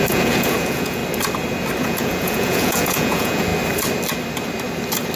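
Tape being peeled by hand off an LCD monitor's thin sheet-metal backlight housing: a few scattered sharp clicks and crackles over a faint steady background.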